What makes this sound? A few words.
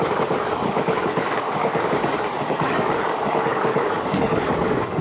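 train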